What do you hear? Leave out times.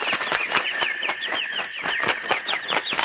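Bird calls.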